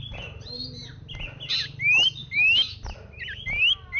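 Common iora singing in an agitated state: after softer chattering notes, three loud clear whistles, each rising in pitch.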